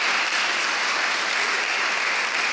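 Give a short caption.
Audience applauding.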